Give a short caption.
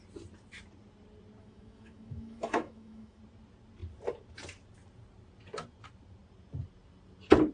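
Cardboard figure box with clear plastic window film being handled and opened.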